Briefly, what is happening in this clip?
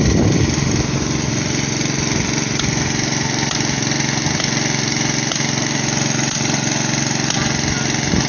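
Small engine-driven water pump running steadily at idle.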